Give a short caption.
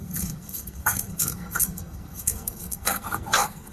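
A knife cutting and scraping a fish on ash-strewn ground, giving short, irregular scrapes and clicks, with the bangles on the wrists clinking as the hands work.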